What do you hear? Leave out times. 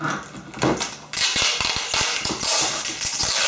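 Clear adhesive tape being pulled off its roll and wrapped around a plastic electric kettle.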